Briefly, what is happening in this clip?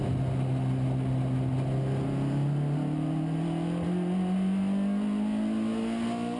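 Race car engine running hard, heard from inside the cockpit.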